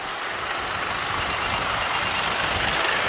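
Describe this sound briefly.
Fire engines running, heard first as an irregular low rumble. After a cut it becomes a steady loud hiss over a low engine hum.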